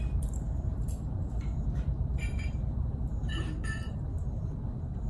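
Metal scent articles clinking a few times as a Shetland sheepdog noses through the pile, each clink ringing briefly, over a steady low hum.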